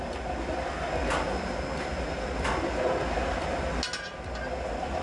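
Walnut-shell burner and its blower fan running steadily in a nut roaster's firebox, a low, even mechanical noise. A sharp metallic click cuts through it three times, about every second and a half.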